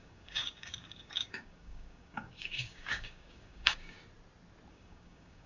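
Caramel cubes being set down by hand on melted chocolate in a stainless steel ring mold: an irregular run of light clicks and taps, the sharpest a little before four seconds in.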